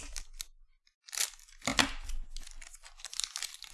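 The foil wrapper of a Bowman Chrome trading-card pack being torn open and crinkled by hand: several short crinkling tears over a few seconds, the loudest about one and a half seconds in.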